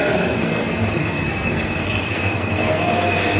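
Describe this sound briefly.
Subway maintenance train rolling slowly along the tunnel track: a steady low rumble of wheels on rail with a high, sustained wheel squeal over it.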